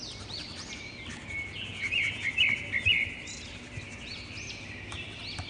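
Birds chirping in the background: short high arched calls repeated again and again, with a burst of rapid chatter about one and a half seconds in. A single sharp click comes near the end.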